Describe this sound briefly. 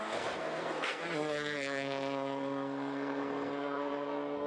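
Suzuki Swift Sport Hybrid rally car's turbocharged four-cylinder engine revving hard as the car comes closer, its note climbing in pitch.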